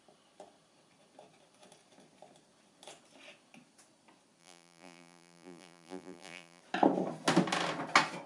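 Marples bevel-edge chisel paring wood by hand, with faint scraping ticks as it cleans out a joint slot. About six and a half seconds in comes a louder clatter of knocks as the chisel is put down on the wooden bench and the workpiece is handled.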